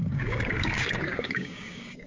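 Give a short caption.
A scuba diver breathing through a regulator underwater.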